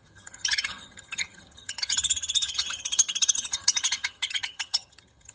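Budgerigars chattering in fast high chirps and clicks: a short burst about a second in, then a dense run of chatter for a few seconds that fades out near the end.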